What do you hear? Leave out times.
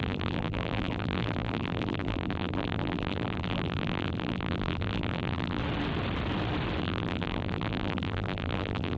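Offshore racing powerboat running at speed, heard from on deck: a loud, steady engine drone at a constant pitch mixed with the rush of wind and water.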